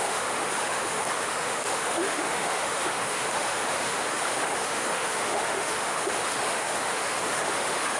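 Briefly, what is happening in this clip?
Steady rush of a shallow river flowing over a stony bed, with a few faint ticks.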